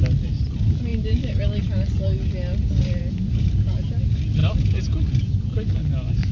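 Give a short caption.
Steady low rumble of a car's road and engine noise heard from inside the moving cabin.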